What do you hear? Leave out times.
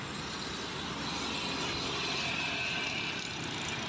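Road traffic on a highway close by: motor vehicles passing.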